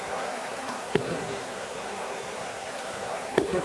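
Two darts striking a bristle dartboard, one about a second in and a louder one near the end, over a low steady murmur from the arena crowd.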